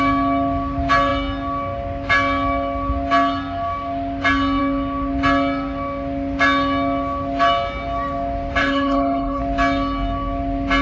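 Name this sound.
church bell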